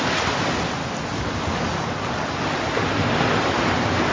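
Steady rush of wind and sea waves.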